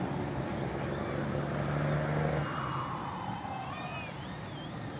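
A motor vehicle passes by, its sound sliding down in pitch from about three to five seconds in, after a steady low engine hum that fades near the middle. Faint short high chirps sound above it.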